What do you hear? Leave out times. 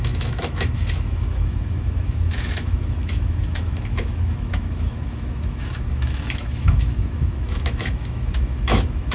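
Scattered short clicks and a brief scrape from a utility knife and hands working the edge of artificial turf against a wall, over a steady low rumble.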